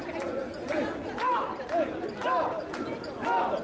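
Mikoshi bearers chanting together in rhythm as they carry the portable shrine, many men's voices calling out about twice a second, with sharp clicks in the mix.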